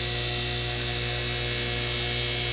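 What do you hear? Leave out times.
8-inch bench grinder running steadily at speed, a constant motor hum with a high hiss, while a knife edge is polished against its compound-loaded buffing wheel.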